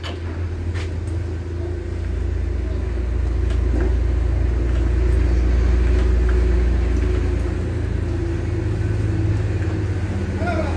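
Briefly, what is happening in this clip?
Metal tool clinking and knocking against a bicycle's bottom bracket as it is worked loose, in scattered sharp clinks.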